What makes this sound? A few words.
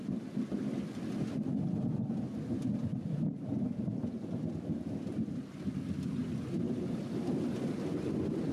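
thunder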